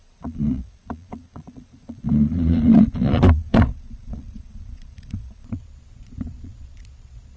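Water moving around a camera submerged in a canal, heard muffled through its microphone: low rumbling with small knocks, then a louder rush of water about two to four seconds in that ends in two sharp knocks against the camera, settling back to a low steady rumble.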